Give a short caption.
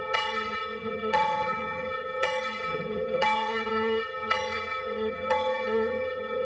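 A single church bell swinging in an open wooden bell tower.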